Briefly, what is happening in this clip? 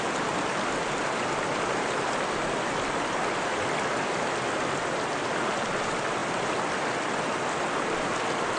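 Steady rushing of running water with no breaks or changes, the sound of a stream or waterfall.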